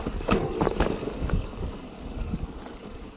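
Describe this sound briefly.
Mountain bike rolling down a dirt forest trail: tyre rumble over the ground and rattling of the bike.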